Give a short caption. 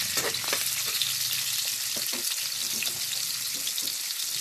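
Chopped aromatics and sliced red onion sizzling in hot cooking oil in a large iron wok.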